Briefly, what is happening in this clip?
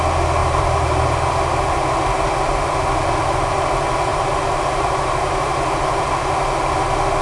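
Steady electrical hum and hiss with no distinct events, the noise of the analog FPV video link's audio channel. The plane's electric motor is not running.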